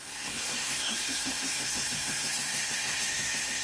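Cordless drill spinning the drum and cable of a drum drain snake (power auger) as the cable is fed into a kitchen sink drain against a clog. The motor whine rises as it spins up during the first second, then runs steadily with a regular rattling beat of about four a second.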